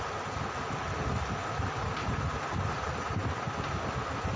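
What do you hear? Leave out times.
Chalk writing on a blackboard, with a few faint taps and scrapes, over a steady background noise with an uneven low rumble.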